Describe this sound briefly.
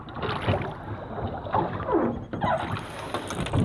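Oars of a small rowboat pulling through the water in a steady stroke.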